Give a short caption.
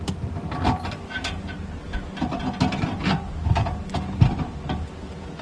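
Metal pliers clicking and scraping against a threaded coaxial cable connector as it is tightened at the base of an antenna: irregular small metallic clicks.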